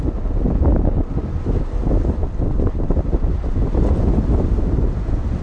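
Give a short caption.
Strong wind buffeting the microphone, a loud, unsteady rumble, over Mediterranean surf washing against shoreline boulders.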